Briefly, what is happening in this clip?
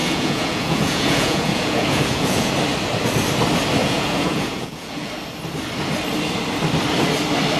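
Long JR Freight container train's flat wagons passing close by at speed, a loud, steady noise of wheels running over the rails.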